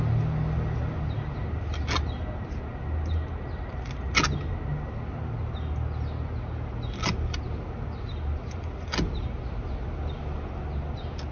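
Old upholstery fasteners snapping out of a wooden chair frame as padding and fabric are pulled away with pliers: about five sharp clicks a couple of seconds apart, over a steady low rumble.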